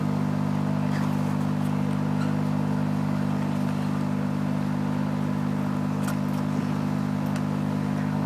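Steady low mechanical or electrical hum, unchanging, with a few faint light clicks scattered through it.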